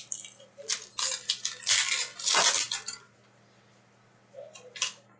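Trading card packs and cards being handled, crinkling and rustling in several short bursts. The loudest bursts come about one and a half and two seconds in, then one more brief rustle near the end.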